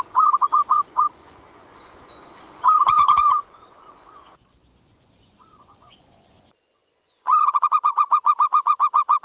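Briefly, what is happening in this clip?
Zebra doves (local perkutut) cooing: repeated phrases of quick staccato coos, some short and some long rolling runs.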